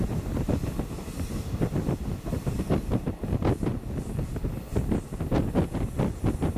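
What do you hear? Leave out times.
Train wheels running on the rails, heard from inside the carriage at the window.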